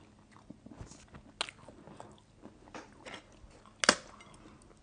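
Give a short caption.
Close-up eating sounds: soft chewing and mouth noises from two people eating curry and flatbread by hand.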